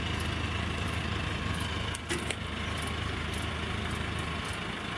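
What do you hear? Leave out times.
Diesel engine of a Caterpillar 416B backhoe loader running steadily with a low hum.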